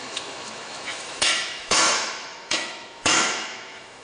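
Hand impact driver (hammer screwdriver) struck four times with a hammer, each blow a sharp metallic crack with a brief ring, driving a brake rotor's retaining screw into the hub.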